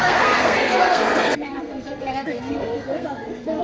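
A crowd of people talking at once, many overlapping voices. About one and a half seconds in, the sound cuts abruptly to a quieter stretch of crowd chatter.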